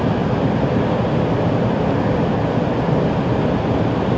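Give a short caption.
Steady rushing running noise inside the passenger cabin of a Tokaido Shinkansen train travelling between stations, with no change in level.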